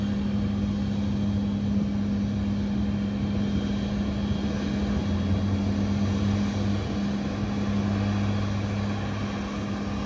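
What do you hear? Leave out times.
Airbus A350-900's Rolls-Royce Trent XWB jet engines running at taxi power, a loud steady jet noise.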